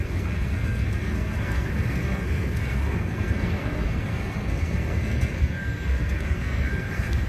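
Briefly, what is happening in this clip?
Freight cars (tank cars, covered hoppers and boxcars) rolling past: a steady rumble of steel wheels on rail, with a faint high squeal that comes and goes.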